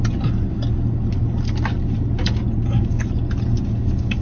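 Steady low hum of a parked car with its windows shut, with scattered small clicks and taps of a spoon against a plastic cup as someone eats.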